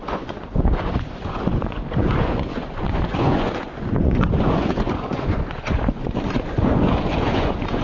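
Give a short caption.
Skis scraping and carving over snow in repeated swells, mixed with wind rushing over the microphone during a downhill run.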